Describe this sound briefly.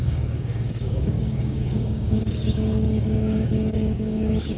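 Outdoor insect and bird ambience.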